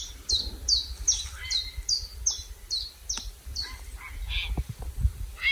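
A small bird singing a quick run of short, high, falling notes, about three a second, for about four seconds, then a few different chirps near the end, over a faint low rumble.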